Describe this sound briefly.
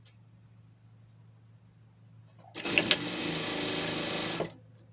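Industrial lockstitch sewing machine stitching a seam in three runs.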